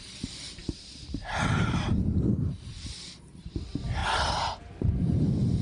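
Deep, audible breaths in and out, paced with cat-cow stretches, close on a headset microphone. There are three long, rushing breaths a second or so apart.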